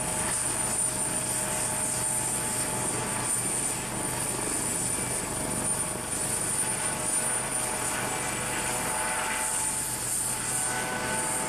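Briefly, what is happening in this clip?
US Coast Guard HH-65 Dolphin helicopter running on the ground with its main rotor turning: a steady turbine whine from its twin turboshaft engines, with several held tones over the rotor noise.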